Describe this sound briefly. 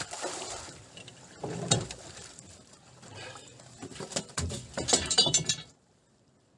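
A wet fishing net being hauled over the side of a flat-bottomed metal boat: water splashing and dripping, with sharp clicks and knocks against the hull in irregular bursts.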